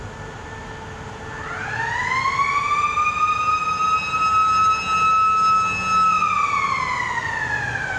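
Motor-driven siren winding up: one long wail that rises in pitch over about two seconds, holds steady, then winds slowly down through the second half.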